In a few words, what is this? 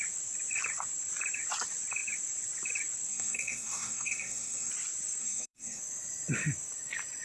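footsteps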